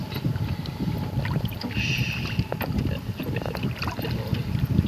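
Water lapping against a small boat's hull, with a low wind rumble on the microphone and scattered light clicks. A brief hiss comes about one and a half seconds in.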